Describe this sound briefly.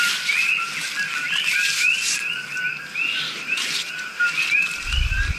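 Dense chorus of many coqui frogs calling, their two-note "ko-kee" calls overlapping without a break.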